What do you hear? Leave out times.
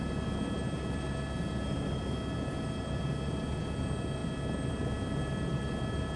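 Helicopter in flight heard from inside its cabin.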